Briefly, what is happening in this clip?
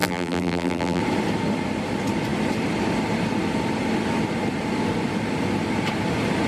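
Steady cabin noise of a jet airliner taxiing, heard from inside the cabin over the wing: the hum of the underwing turbofan engine at idle mixed with the rumble of the wheels rolling along the taxiway.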